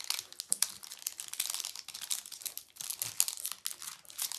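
Foil wrapper of a Pokémon Sword & Shield booster pack crinkling and tearing as it is pulled open by hand, a continuous run of sharp crackles.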